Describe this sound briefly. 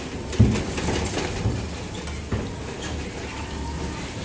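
Kebab patties sizzling in shallow oil on a large flat griddle, with metal spatulas scraping and clinking against the griddle as they turn the patties. The sizzle is steady, and the clinks come at scattered moments.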